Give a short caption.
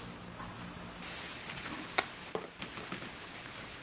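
Pork parts sizzling on a large iron griddle.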